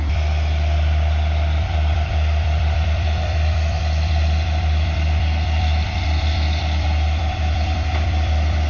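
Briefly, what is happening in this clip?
Hino truck's diesel engine running steadily under load as the truck climbs a steep hairpin, a deep drone.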